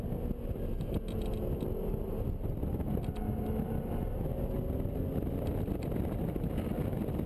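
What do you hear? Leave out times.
BMW Z4 M Coupe's S54 straight-six heard from inside the cabin at racing speed, its pitch climbing and falling repeatedly as the revs rise and drop, over loud wind and road noise.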